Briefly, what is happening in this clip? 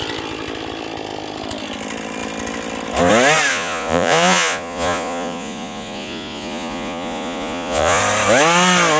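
Chainsaw idling steadily.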